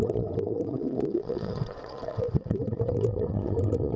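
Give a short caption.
Muffled underwater rumble and gurgling of water heard through a diving camera's housing.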